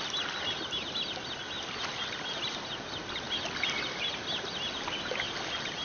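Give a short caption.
Evening pond-side wildlife ambience. It begins with scattered high bird calls.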